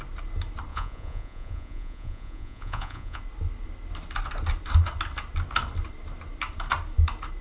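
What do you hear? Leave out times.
Typing on a computer keyboard: quick, irregular key clicks in short runs with brief pauses between them.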